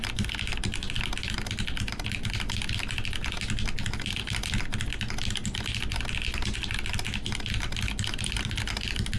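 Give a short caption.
Continuous typing on a TGR x Linworks Dolice mechanical keyboard with an aluminium full plate, GMK doubleshot ABS keycaps and lubed Hirose-made Cherry MX Orange switches. A dense stream of keystroke clacks, broken now and then by brief pauses.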